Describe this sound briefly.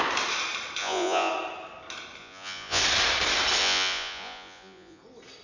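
A barbell loaded with bumper plates being lifted and dropped. The lifter yells and grunts through the pull and the catch.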